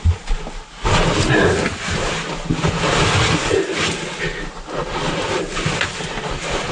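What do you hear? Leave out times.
Hands scraping and shifting loose, sandy cave dirt.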